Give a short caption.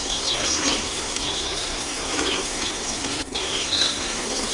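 Garden hose spray nozzle showering water onto soil and straw mulch in plastic containers as artificial rain: a steady hiss and patter of spray. Birds chirp repeatedly throughout.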